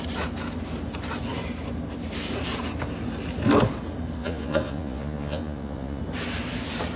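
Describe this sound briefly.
Steel latches on a wooden ammunition crate being handled: scattered metal clicks and knocks against the wood.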